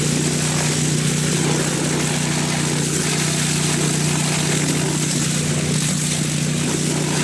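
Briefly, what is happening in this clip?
Pressure washer running steadily: a constant motor hum under the hiss of the water jet.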